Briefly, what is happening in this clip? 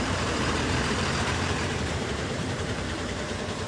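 Engines idling in stopped traffic: heavy trucks' diesel engines close on both sides, steady.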